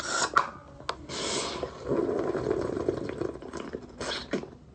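A person drinking carbonated soda from a can: several short noisy sips and breaths, with a longer stretch of drinking in the middle.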